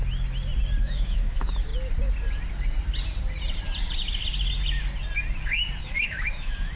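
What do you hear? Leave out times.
Birds chirping in many short calls, several of them quick rising chirps, over a steady low background rumble.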